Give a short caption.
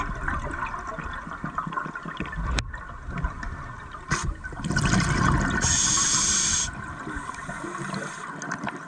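Scuba diver breathing through a regulator underwater.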